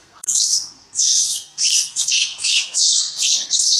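Baby long-tailed macaque screaming in distress: about eight shrill, high-pitched cries in quick succession, starting about half a second in.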